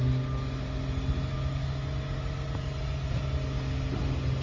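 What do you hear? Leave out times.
Garbage truck's diesel engine running and revving, its pitch rising and falling several times.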